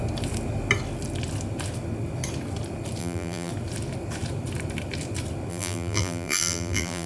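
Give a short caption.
Metal fork stirring and mashing a wet mixture of shredded meat and egg on a plate: soft, steady squishing, with three sharp clinks of the tines against the plate.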